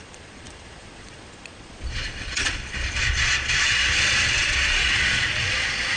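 1979 Ski-Doo Everest 444 LC snowmobile's two-stroke engine starting up about two seconds in, with a sharp click just after, then revving as the sled pulls away and slowly fading as it moves off.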